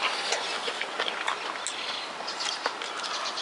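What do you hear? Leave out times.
Close-miked mouth sounds of a person eating kimchi stew.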